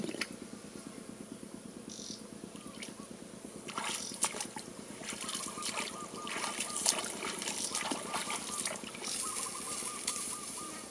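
Bare feet splashing and sloshing through shallow muddy water and waterweed, in irregular sharp splashes, over a steady rapid pulsing chorus of small animals with a repeated trill in the middle.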